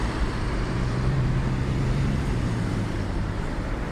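Street traffic noise with a vehicle's low steady hum that comes in about half a second in and fades near the end.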